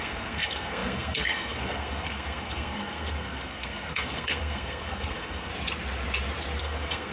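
Close-up eating sounds of a man eating fish and rice with his hands: scattered sharp clicks and smacks, the loudest about one and four seconds in. Under them runs the steady low hum of an electric fan.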